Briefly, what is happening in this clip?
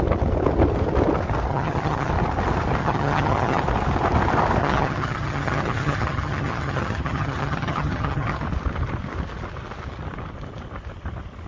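Wind rushing and buffeting over the microphone, with road noise, while an electric motorcycle accelerates flat out in low mode.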